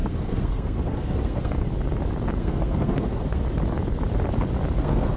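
Wind buffeting the microphone of a bike-mounted camera on a fast downhill road ride, a steady low rumble with occasional light ticks.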